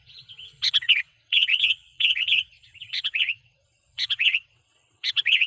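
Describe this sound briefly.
Sooty-headed bulbul (kutilang) calling.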